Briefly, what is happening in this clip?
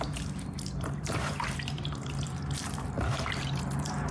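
Soapy water scooped up by hand in a plastic tub, dripping and splashing back in short irregular drops.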